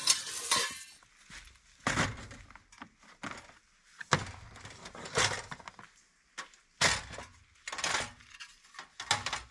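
Camp cookware being handled: metal pots, a pan and lids knocked, clanked and set down, with a portable gas stove placed on a table, giving a series of separate knocks and clatters about every second.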